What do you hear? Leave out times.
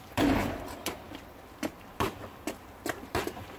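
A basketball bouncing on an asphalt driveway as it is dribbled, mixed with sneaker footsteps: a run of irregular sharp thuds.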